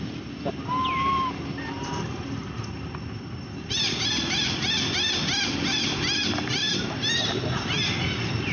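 An animal's fast run of high, arched squealing calls, about three a second, starting about halfway through and thinning to a few scattered calls near the end, after a couple of faint single calls early on.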